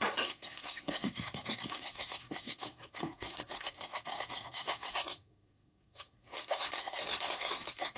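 Hand-operated metal flour sifter being worked, its mechanism clicking rapidly as flour is pushed through the mesh. Two runs of fast clicking, with a pause of about a second a little past halfway.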